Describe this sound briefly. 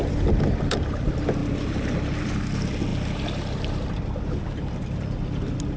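Boat motor running steadily at slow trolling speed: a constant low hum under water wash and wind on the microphone, with a few brief louder bumps.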